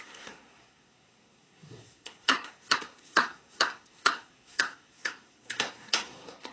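Knife cutting a slice from a soft walnut-topped apple pie, the blade knocking against the plate beneath: a regular run of about ten sharp clicks, roughly two a second, starting about two seconds in.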